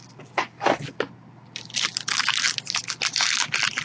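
A few faint ticks, then from about two seconds in a dense run of crinkling and tearing as the foil wrapper of a trading-card pack is handled and torn open.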